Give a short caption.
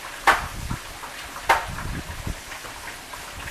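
Thick flour-dredged pork chops frying in a skillet, a steady sizzle.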